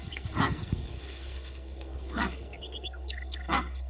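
A trapped gibnut (lowland paca) in a wire cage trap giving four short hoarse calls, unevenly spaced across the few seconds.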